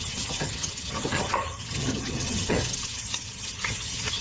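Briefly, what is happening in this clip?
T-bone steak searing in hot oil and butter in a frying pan, sizzling steadily.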